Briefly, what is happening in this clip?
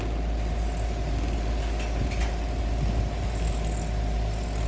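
A heavy vehicle's engine running steadily at idle, a constant low hum.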